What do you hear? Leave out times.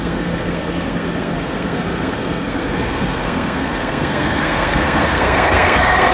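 Chiltern Class 165 diesel multiple unit running past the platform.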